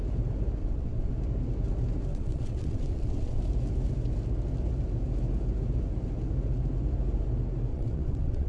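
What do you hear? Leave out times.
Car driving at motorway speed: a steady low rumble of tyres and engine.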